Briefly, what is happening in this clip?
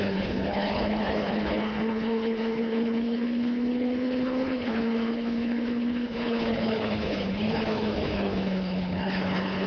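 Vauxhall Nova's 258 bhp naturally aspirated race engine on throttle bodies, heard from inside the car under hard driving on track. Its pitch rises and falls with the revs, with brief breaks and dips at the gear changes.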